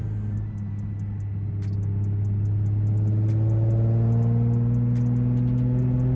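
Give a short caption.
Infiniti G35 coupe's 3.5-litre V6 heard from inside the cabin, accelerating hard through the gears.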